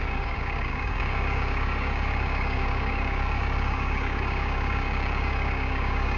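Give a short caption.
Tractor engine running steadily to drive a hydraulic post hole auger boring into dry soil.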